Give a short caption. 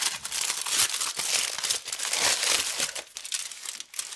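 Aluminium foil crinkling and crackling close to the microphone as a foil-wrapped gyro is pulled open by hand.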